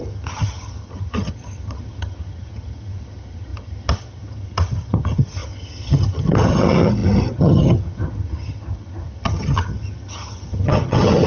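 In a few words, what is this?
embroidery thread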